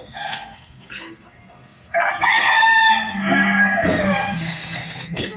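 A rooster crowing once, starting about two seconds in: a drawn-out call of about two seconds that sags in pitch toward its end. A steady high-pitched whine runs underneath, and a low hum comes in partway through.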